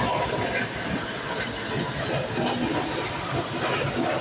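Prewar Lionel toy train running on three-rail tinplate track: a steady rumbling rattle of metal wheels on the rails, with fast irregular clicking.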